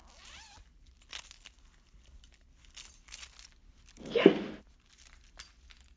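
Crinkling and tearing of a plastic chip bag in scattered short bursts, with a brief loud vocal sound about four seconds in.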